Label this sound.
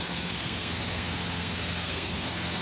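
spray gun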